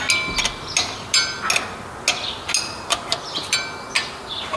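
Irregular metallic clicks and clinks, several with a brief ringing tone: small stainless steel guide holders being handled and fitted to a steel-bolted drill-guide plate on an engine's cylinder head.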